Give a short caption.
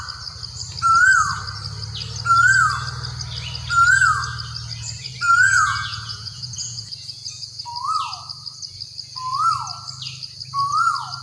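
Birdsong soundscape.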